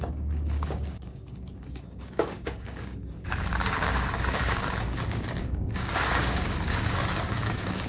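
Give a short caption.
Plastic pearl beads pouring from a plastic tub into a zip-lock bag with a rustling rattle, mixed with plastic bag crinkling as the bags are handled.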